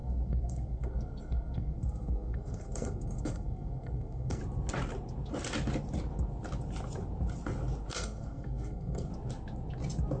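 Plastic pages and zip cash envelopes of a ring binder being handled and turned: light rustling with scattered sharp clicks, two of them louder, about halfway and a little after three quarters of the way.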